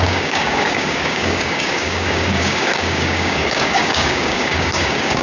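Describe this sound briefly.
Scissors cutting through a stiff clear-plastic blister pack.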